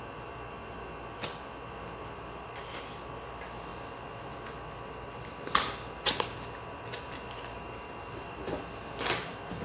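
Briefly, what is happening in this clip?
Cardboard keyboard box being handled and opened by hand: scattered taps, rubs and scrapes of cardboard.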